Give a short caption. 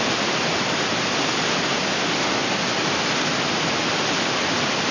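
Waterfall: a loud, steady rush of falling water that never changes, more hiss than deep rumble.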